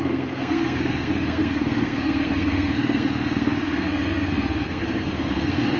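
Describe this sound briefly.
Honda Astrea Grand's rebuilt 115cc single-cylinder four-stroke engine running through its stock muffler, idling with a few light throttle blips.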